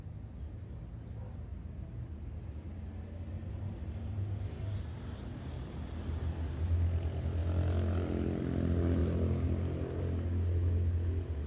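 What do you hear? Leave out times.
Outdoor road-traffic rumble.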